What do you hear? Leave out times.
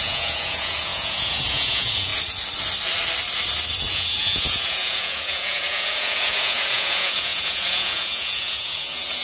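Handheld electric angle grinder with a cutting disc cutting a chase into a brick wall: a loud, continuous gritty whine of the disc in the brick.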